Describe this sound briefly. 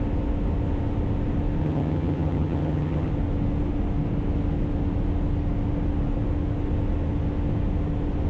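Cotton stripper running steadily while stripping cotton, heard from inside the cab: an even machine drone with a constant hum that does not change.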